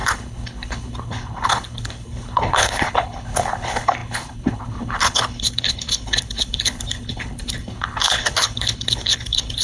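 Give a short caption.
A pet striped skunk biting and chewing a raw red bell pepper: sharp crunches at irregular intervals, a few of them loud, with quieter chewing in between.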